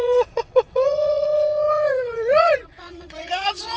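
A high-pitched voice drawing out long sung or exclaimed vowel notes: a held note, a few short blips, then a long note of about a second and a half that swoops up in pitch at its end, and a shorter rising note near the end.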